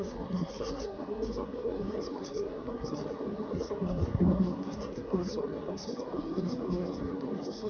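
Marker pen writing on a whiteboard: a run of faint, short scratching strokes as letters are written, over a faint steady hum.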